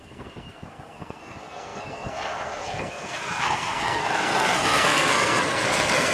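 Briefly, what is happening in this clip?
F-35C fighter's F135 jet engine approaching and landing.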